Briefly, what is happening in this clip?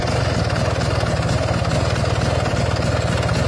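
Freshly overhauled vintage Vespa two-stroke single-cylinder engine running steadily.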